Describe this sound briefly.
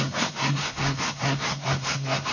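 Hand saw cutting through green bamboo poles in quick, even back-and-forth strokes.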